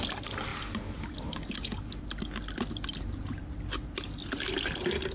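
Water trickling and dripping from a plastic soft-drink bottle into a bucket of water, with irregular crackling clicks as the plastic bottle is squeezed and flexed, the sharpest about four and a half seconds in.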